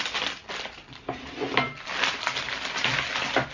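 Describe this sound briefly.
Plastic snack bags and wrappers crinkling and rustling as they are handled and opened, with snacks rattling into a ceramic bowl and onto a plate.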